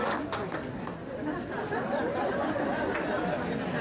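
Crowd chatter: many voices talking at once with no single speaker standing out. A few sharp clicks come in the first second and one more about three seconds in.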